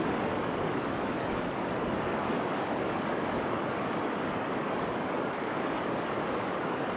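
Steady, even roar of sea surf breaking along a sandy beach.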